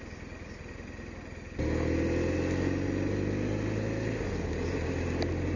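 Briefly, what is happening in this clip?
BMW R1200 RT's boxer-twin engine idling at a standstill.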